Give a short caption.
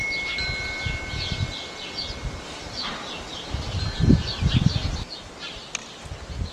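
Metal-tube wind chime ringing in the breeze.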